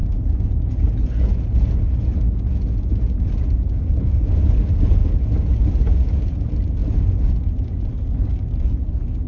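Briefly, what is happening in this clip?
Car driving slowly along a town street, heard from inside the cabin: a steady low rumble of engine and tyre noise.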